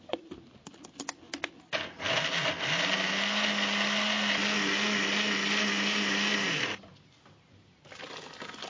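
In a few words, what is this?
blender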